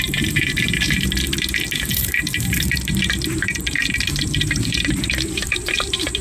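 Oil heating in a clay pot over a wood fire, crackling and sputtering with many quick irregular pops.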